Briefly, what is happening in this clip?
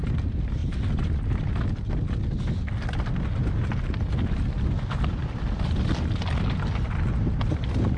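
Mountain bike rattling over rough, rocky trail on a descent: a continuous heavy low rumble on the microphone with a quick, irregular clatter of knocks from the bike.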